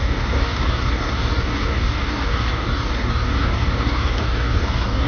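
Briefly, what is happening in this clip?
Water trickling and splashing steadily from an overhead tray filter down into an outdoor aquarium, with a low rumble underneath.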